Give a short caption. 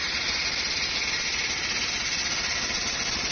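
Circular sawmill blade ripping a teak plank lengthwise, driven by a stationary single-cylinder diesel engine that runs steadily and loudly under the cutting load.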